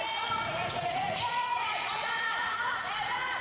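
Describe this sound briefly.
Basketball bouncing on a hardwood court in a large, echoing sports hall, with players' voices calling out across the court throughout.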